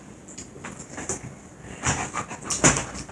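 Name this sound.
dog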